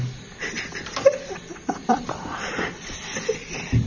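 Short bursts of laughter and strained vocal noises mixed with scuffling, with one sharp click about a second in.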